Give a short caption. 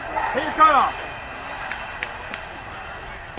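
Voices of softball players talking and calling out across the field over steady outdoor ambience, with several sharp knocks.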